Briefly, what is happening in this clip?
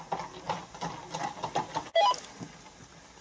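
Many horses' hooves clattering on a tarmac road, a quick irregular run of clip-clops.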